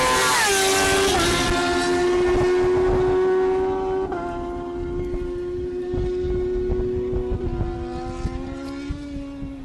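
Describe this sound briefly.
Racing motorcycle launching hard from a standstill.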